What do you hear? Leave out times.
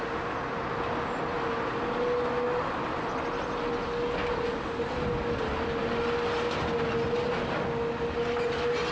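CAT 330F crawler excavator running under load with a steady whine. Its sorting grapple handles demolition rubble and scrap over a container, which rattles and clatters.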